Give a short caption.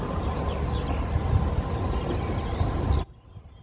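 Outdoor spring ambience of many small birds chirping and singing, over a low rumble.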